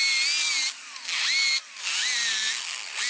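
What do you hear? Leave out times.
Electric drill with a masonry bit boring holes into a concrete wall for sleeve anchors, its motor pitch dipping and recovering as the bit bites.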